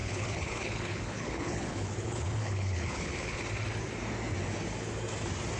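Carpet-cleaning extraction wand worked back and forth across commercial carpet: a steady rushing hiss of suction and spray over a low machine hum, the hiss swelling and fading with each stroke of the wand.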